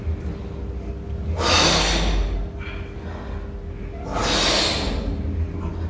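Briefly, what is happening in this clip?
A man's forceful exhalations while hanging from a pull-up bar doing windshield-wiper leg swings.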